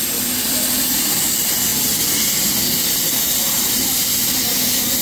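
CNC plasma torch cutting steel plate: a loud, steady hiss of the plasma arc and its air jet, with a faint low hum that comes and goes underneath.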